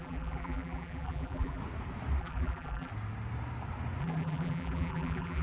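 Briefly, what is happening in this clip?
City street traffic: cars passing with tyre and engine noise swelling and fading.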